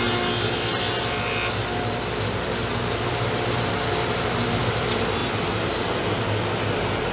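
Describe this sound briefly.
Delta table saw with a dado stack cutting dados and rabbets in plywood.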